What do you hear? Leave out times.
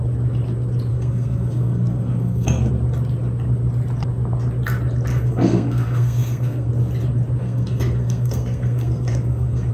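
Close-miked eating sounds: chewing, with scattered short crackles as a deep-fried kachori's crisp crust is bitten and broken apart. A steady low hum runs underneath.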